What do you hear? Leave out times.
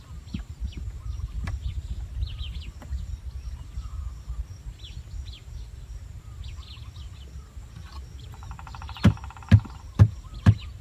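Small birds chirping on and off over a low steady background.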